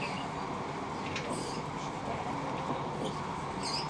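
Steady running noise of a passenger train in motion, heard from inside the carriage.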